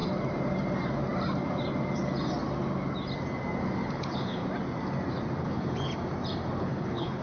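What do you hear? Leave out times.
Steady low drone from a passing large container ship's engines, with many short bird calls chirping over it.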